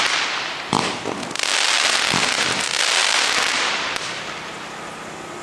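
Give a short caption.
Consumer aerial fireworks going off: a quick run of sharp pops.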